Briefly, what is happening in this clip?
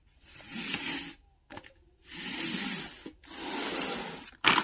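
Toy play-food pieces of wood and plastic being handled: groups of quick light clicks and taps as pieces are knocked together and set down on a small wooden board.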